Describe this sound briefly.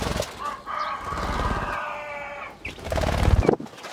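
Farmyard chickens.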